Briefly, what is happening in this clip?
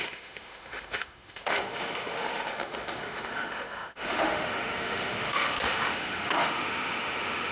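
Skateboard wheels rolling on concrete and asphalt, broken by sharp clacks of the tail popping and the board landing. The sound cuts off and changes abruptly several times, in short segments.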